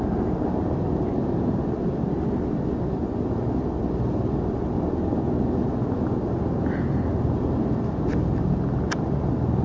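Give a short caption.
Light single-rotor helicopter flying steadily: a continuous low rotor and engine hum.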